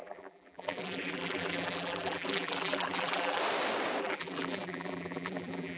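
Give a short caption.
Artillery fire.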